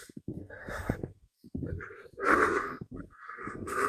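Heavy, labored breathing of a person climbing through snow, a breath about every second, the loudest a little past the middle: breathlessness from hard walking at high altitude.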